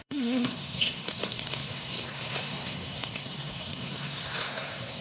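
Whole pomfret sizzling on a grill grate over a fire: a steady hiss with many small crackles. The sound drops out for a moment just after the start.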